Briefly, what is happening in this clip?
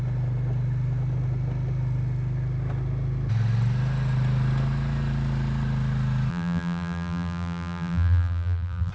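Polaris Sportsman ATV engine running steadily as it pushes snow with a front-mounted V-plow.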